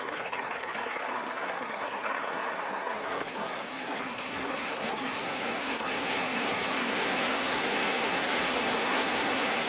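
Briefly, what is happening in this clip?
Evinrude outboard motor running steadily at cruising speed, a constant engine drone with wind buffeting the microphone.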